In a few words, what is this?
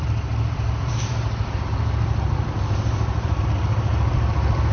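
diesel locomotive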